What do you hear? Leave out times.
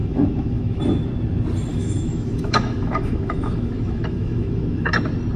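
Scattered sharp metallic clicks and clinks from a hand-lever arbor press and the metal wheel hub being positioned under its ram, over a steady low hum.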